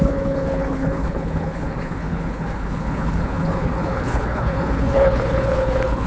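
Kobelco SK140 hydraulic excavator's diesel engine running under load as it digs and swings through crushed stone, with steady tones that shift as the hydraulics work the boom and bucket. A couple of sharp clicks near the start.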